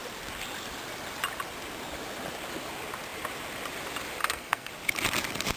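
River flowing: a steady rush of water. From about four and a half seconds in, a plastic zip-lock bag crinkles loudly as it is handled.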